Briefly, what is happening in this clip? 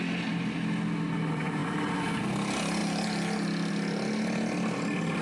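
Several racing go-kart engines running hard together, their pitch rising and falling as the karts lap and pass.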